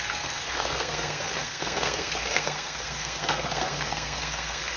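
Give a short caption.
Small electric kitchen appliance running steadily, whipping salted yogurt cream as it thickens into a spreadable cream.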